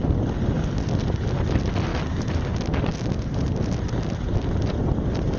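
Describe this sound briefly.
Strong wind buffeting the microphone on the deck of a sailing yacht heeled under sail, a steady low rumble with brief gusts, over the rush of the hull through choppy water.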